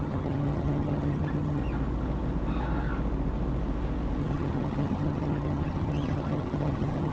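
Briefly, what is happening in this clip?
Sea-Doo personal watercraft engine running at a steady speed, an even hum with water noise.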